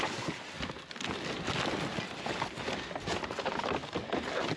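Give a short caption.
Rummaging through a pile of kerbside junk: cardboard, plastic bags and hard plastic items being shoved and shifted.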